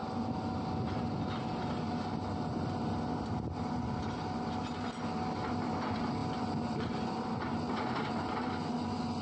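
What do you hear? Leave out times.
Large Doosan tracked excavators' diesel engines running steadily under working load, with occasional knocks and scrapes of rock against the bucket.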